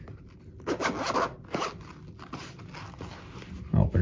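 Zipper on a sturdy zippered carrying case being pulled open. One longer rasping zip comes about a second in, then a couple of shorter pulls.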